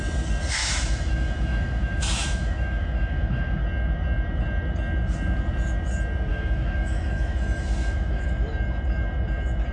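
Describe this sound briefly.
Diesel freight locomotive running steadily while switching in a yard.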